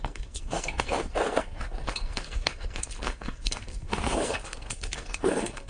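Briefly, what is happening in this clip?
Noodles slurped from a bowl of soup in several noisy pulls, with wet chewing and mouth clicks between them.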